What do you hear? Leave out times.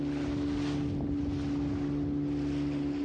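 An engine running steadily at a constant speed, with wind buffeting the microphone in irregular gusts.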